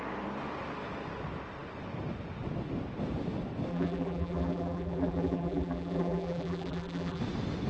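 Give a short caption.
Traffic and road noise mixed with wind while driving through city streets.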